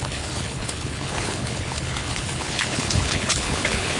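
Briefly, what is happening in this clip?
Skewered scorpions grilling on a wire rack over a charcoal fire: a steady sizzling hiss with scattered sharp crackles.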